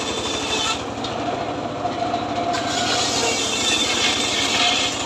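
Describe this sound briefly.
Homemade circular saw bench ripping very hard, dry acacia boards.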